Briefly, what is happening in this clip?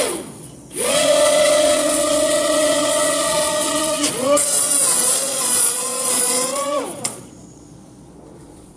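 Two small coreless DC motors with plastic propellers whine as their battery wires are joined, with a rush of propeller air.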